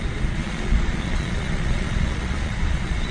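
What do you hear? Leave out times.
Steady low rumble of background noise.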